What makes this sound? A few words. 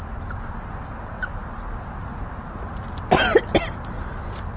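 vocal sound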